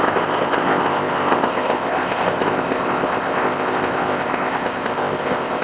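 Zip-line trolley running fast along the steel cable, with steady rushing wind on the microphone. Near the end a steady high whine sets in.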